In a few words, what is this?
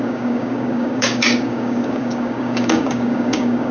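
electric screwdriver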